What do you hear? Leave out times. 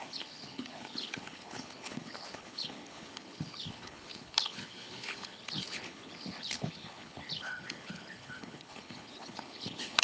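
Hoofbeats of a young stallion cantering on a lunge line over sand.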